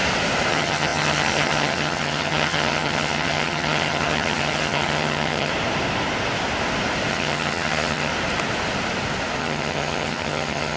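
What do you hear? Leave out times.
Steady wash of rough sea surf mixed with wind buffeting the microphone.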